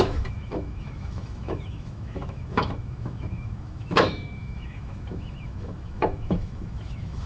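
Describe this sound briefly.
Metal winch hook being handled and hooked up at the front of a pickup. There are scattered sharp clinks and knocks.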